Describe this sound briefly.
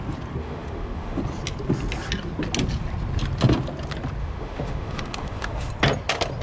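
A sheepshead being handled on a fibreglass skiff deck.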